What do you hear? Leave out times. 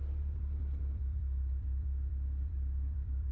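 1917 Hudson Super-Six straight-six engine driving the open car, its pitch rising as it accelerates and falling back as gears are changed.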